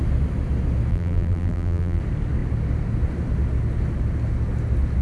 berlin, plänterwald: spreeufer - coal freighter breaking ice
Berlin Plänterwald, cold winter Sunday afternoon. a coal freighter on its way to the nearby heating plant breaks the ice on river spree, then continues the transport.
(Sony PCM D50, DPA4060)